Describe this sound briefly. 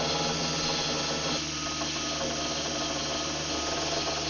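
Belt grinder running with a coarse 40-grit sanding belt, the steel of an axe head pressed against it and grinding steadily over a constant motor hum.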